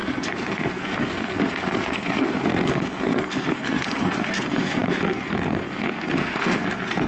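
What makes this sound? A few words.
gravel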